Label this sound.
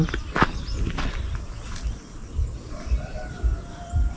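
footsteps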